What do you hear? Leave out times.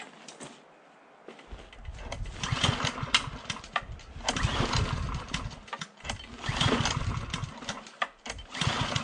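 Pull-starting a Chinese Honda GXV-clone vertical-shaft mower engine by its recoil cord.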